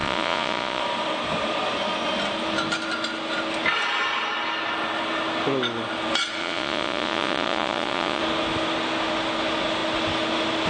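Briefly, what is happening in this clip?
Servo-electric CNC press brake at work in a workshop.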